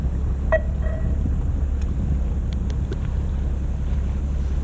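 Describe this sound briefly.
Steady low rumble of a fishing boat's engine, with wind buffeting the microphone.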